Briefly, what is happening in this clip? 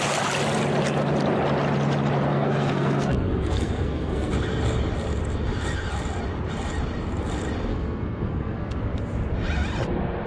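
A carp being released into shallow water.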